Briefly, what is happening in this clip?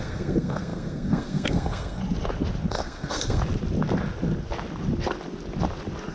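Hiker's footsteps on a dirt trail covered in dry leaves, crunching at a steady walking pace, with low wind rumble on the microphone underneath.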